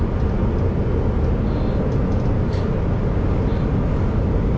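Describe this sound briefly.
CTA Yellow Line rapid-transit train running along the line, a steady rumble of wheels on rail heard from inside the car.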